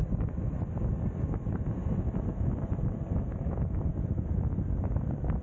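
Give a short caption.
Wind buffeting the camera microphone on a moving motorcycle, a steady rush with the motorcycle's engine running underneath at a steady pitch.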